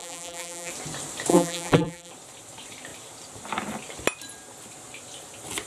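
Chef's knife trimming the ends off spring onions, the blade knocking on the work surface a few times, with a sharp click about four seconds in.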